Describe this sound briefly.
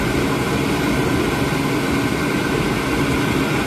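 Kitchen range hood fan running with a steady, low rushing noise.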